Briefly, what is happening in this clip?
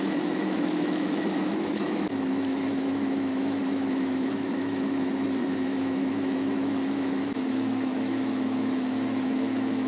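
Kubota ZD1011 zero-turn mower's 19-horsepower diesel engine running at a steady drone while its deck cuts tall, thick grass, heard close from the rider's seat.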